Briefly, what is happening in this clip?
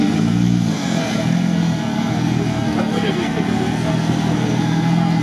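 Jeep Wrangler engine revving up and down under load while the stuck vehicle is pulled through deep mud on a tow line.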